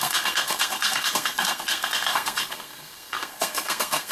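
Pencil scribbling quick back-and-forth strokes on drywall, marking screw positions through a wall mount's holes. The strokes come about eight a second, in two runs with a short break about two-thirds of the way through.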